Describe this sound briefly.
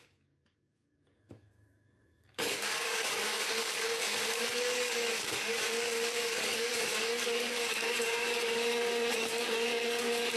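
Electric countertop blender blending pitted dates with cold milk.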